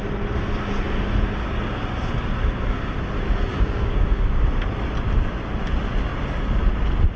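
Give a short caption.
Heavy diesel earthmoving machinery working.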